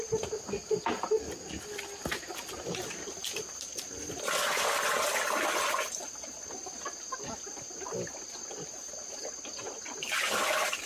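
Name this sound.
piglet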